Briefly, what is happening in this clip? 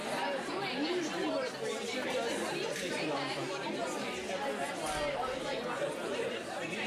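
Many voices talking over one another in a large room: a hall full of students chattering in overlapping conversations, with no single speaker standing out.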